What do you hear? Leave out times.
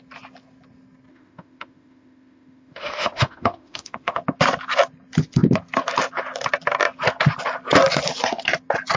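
Plastic wrapping on a trading card box crinkling and tearing as it is stripped off, mixed with scrapes and clicks of the cardboard box being handled and opened.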